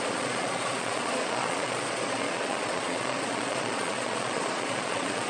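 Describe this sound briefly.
Commercial gas range burner running at high flame, a loud steady rushing roar.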